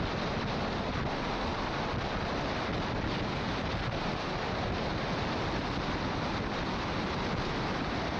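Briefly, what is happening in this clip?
Steady rushing wind noise over a roof-mounted camera on a MAN LE280B 4x4 truck travelling at highway speed, mixed with tyre hiss on the wet road.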